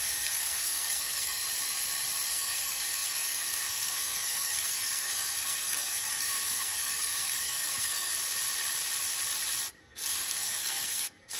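Aerosol can of brake cleaner spraying in one long, steady, high hiss. It stops briefly about nine and a half seconds in, then comes back as a few short sprays near the end.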